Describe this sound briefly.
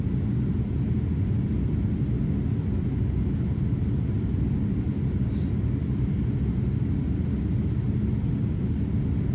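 Steady low rumble of engine and airflow noise inside the cabin of a Boeing 787-8 in flight.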